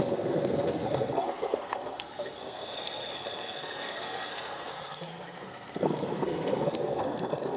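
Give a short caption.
Scuba diver breathing underwater through a regulator.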